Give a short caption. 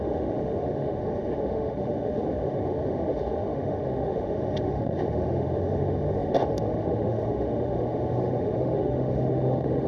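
A car's engine and road noise heard from inside the cabin while it drives, the engine note rising and falling as it speeds up and slows. A few light clicks break in now and then.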